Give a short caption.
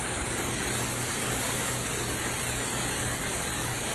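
Steady, even hiss with a low hum underneath, unchanging throughout, with no distinct sounds standing out.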